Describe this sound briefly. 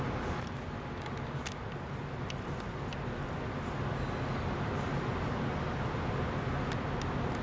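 Steady low rumble of a cruise ship's engines under way, with a few faint ticks over it.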